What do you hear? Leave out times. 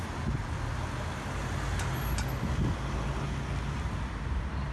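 Street traffic, a steady low rumble of car engines and tyres.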